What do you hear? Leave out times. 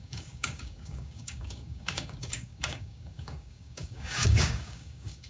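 Scattered small clicks and taps of hand tools and screws on the metal parts of a KitchenAid stand mixer's head as a speed control plate's mounting screws are adjusted, over a low steady hum.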